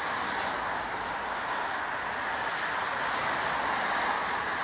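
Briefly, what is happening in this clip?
Steady traffic noise from a busy multi-lane motorway, a continuous rushing of tyres and engines that swells slightly a few times as vehicles pass.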